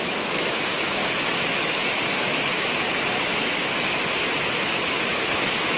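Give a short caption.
Steady rain falling and pattering on a hard surface.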